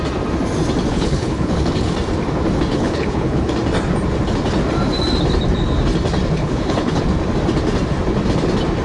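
Steady rumble of a passenger train carriage running on rails, heard from inside the carriage, with light clicks from the wheels.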